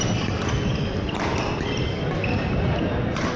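Badminton rackets striking shuttlecocks in a rally, a handful of sharp cracks with hall echo, with short squeaks of shoes on the hardwood court floor between them.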